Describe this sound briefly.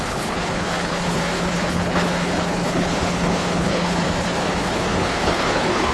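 Engine idling steadily: an even low hum.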